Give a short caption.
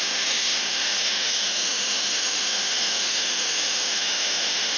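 Hot air gun blowing a steady hiss of hot air onto a phone's back glass, heating it to soften the adhesive before the panel is pried off.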